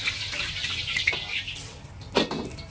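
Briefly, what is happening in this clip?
Gas wok burner running with a steady low rush under a carbon-steel wok of hot liquid, with a few sharp metal knocks of the wok against the stove.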